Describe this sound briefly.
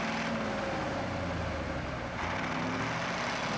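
Truck's diesel engine working hard in off-road terrain. Its pitch drops and climbs back several times as the revs fall and rise again.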